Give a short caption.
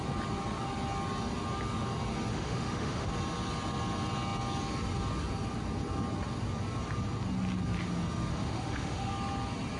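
NJ Transit electric locomotive standing close by, running with a steady low rumble and a steady whine.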